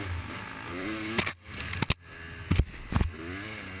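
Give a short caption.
Off-road trail vehicle's engine revving up and down continually as it rides over rough ground, with clattering from the machine.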